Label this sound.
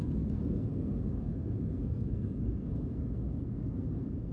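airplane cabin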